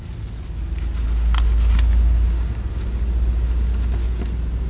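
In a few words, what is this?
bagged ice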